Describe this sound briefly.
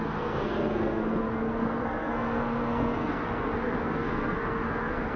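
Chevrolet Nova driving at steady cruising speed: its engine running under a constant rush of wind and tyre noise, heard from on top of the hood.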